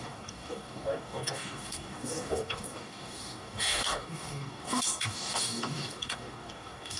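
A 5 mm Allen key and a socket tool clicking against a fender bolt and its nut as the bolt is spun in and tightened: scattered light ticks of metal on metal, with two louder clicks near the middle.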